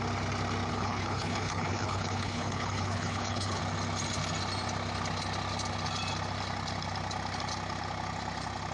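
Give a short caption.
Swaraj 744 XT tractor's three-cylinder diesel engine running steadily under load as it drives a rotary tiller through the soil.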